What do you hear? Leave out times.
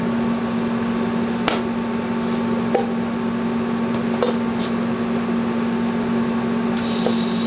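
TIG welder running on a steel axle tube: a steady low hum, with a higher hiss over it while the arc burns.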